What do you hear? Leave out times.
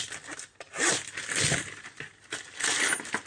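Plastic postal satchel being cut, torn open and handled as its contents are pulled out: crinkling and tearing of plastic in short, irregular rustles.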